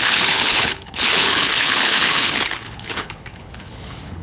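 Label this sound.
plastic bag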